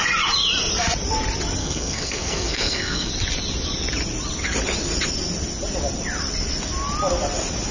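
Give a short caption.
Small birds chirping and calling in many short, quick notes over a steady high-pitched insect drone.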